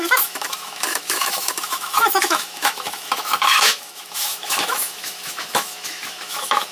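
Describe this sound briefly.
Hands tidying the cables and parts on a wooden prototype board: scattered clicks, taps and rustles of handling.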